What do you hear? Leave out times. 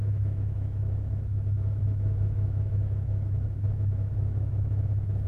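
In-cabin drone of a V6 Chevrolet Camaro being driven: a steady low engine and road rumble.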